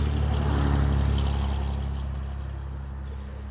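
A loud, steady engine hum, loudest about half a second in, fading, then cutting off abruptly near the end.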